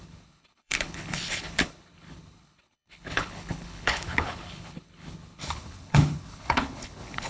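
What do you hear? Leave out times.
Cured epoxy mould being prised off a 3D-printed plastic pattern: scattered light clicks, knocks and crackles of hard parts separating and being handled.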